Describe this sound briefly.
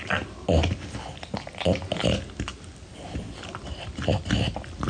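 Boston terrier gnawing on a chew bone: irregular crunching and clicking bites.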